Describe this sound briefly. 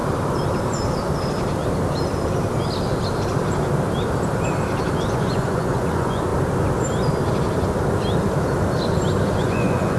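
Distant jet airliner taking off, a low rumble that grows steadily louder as it rolls and climbs out. Small birds chirp throughout.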